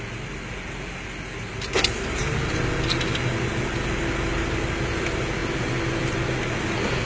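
Inside a car, a sharp click about two seconds in, followed by a steady hum that sets in and holds for the rest of the time, as of a motor in the car switched on.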